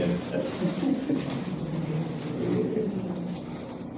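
A man's low, indistinct voice murmuring, fading toward the end.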